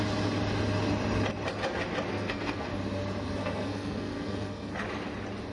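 Backhoe loader's diesel engine running steadily under load while the digging arm works, with a low hum. From about one and a half seconds in, a run of knocks and clatter joins it.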